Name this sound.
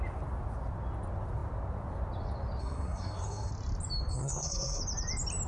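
bird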